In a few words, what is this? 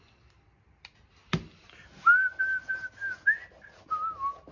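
whistling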